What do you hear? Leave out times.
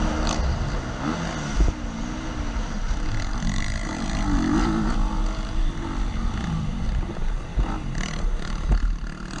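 KTM 250 SX-F four-stroke single-cylinder dirt bike engine revving up and falling back again and again as the rider accelerates out of corners and backs off into them.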